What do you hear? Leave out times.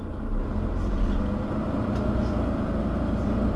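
Mercedes-Benz Citaro city bus idling at a stop, a steady low engine drone with a held hum.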